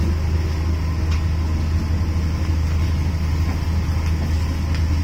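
Commercial gas wok burner running steadily on high flame under a carbon-steel wok of vegetables: an even rushing noise over a low hum.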